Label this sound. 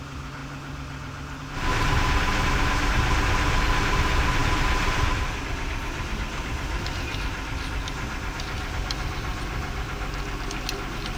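car engine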